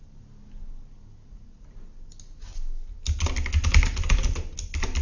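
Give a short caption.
Typing on a computer keyboard.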